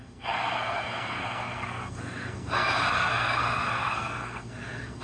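A man exhaling long, open-mouthed warm breaths at close range, the kind of breath used to fog a lens. Three breaths of about two seconds each with short pauses between, the middle one loudest.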